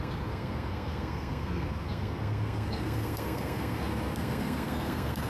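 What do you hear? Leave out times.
City street background noise: a steady low rumble of traffic.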